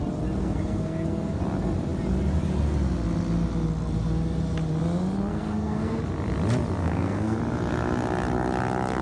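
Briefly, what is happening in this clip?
Sport motorcycle engines revving, their pitch rising and falling over and over.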